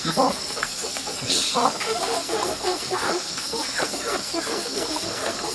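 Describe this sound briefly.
Chickens clucking: many short hen and rooster calls, scattered and overlapping.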